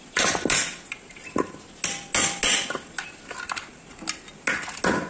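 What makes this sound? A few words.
hammer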